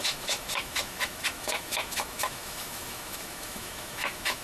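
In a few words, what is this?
ink blending tool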